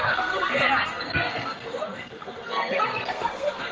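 Indistinct chatter of several voices in a school gymnasium, with no clear words.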